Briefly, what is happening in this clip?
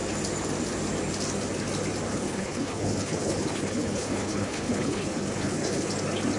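Aquarium sponge filters bubbling, with water trickling, over a steady low hum.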